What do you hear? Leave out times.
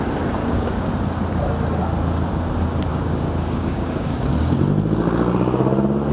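City street traffic: cars and a truck running past close by.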